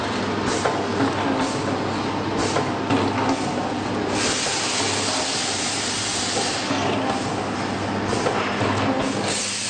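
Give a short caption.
Automatic sachet packaging machines running.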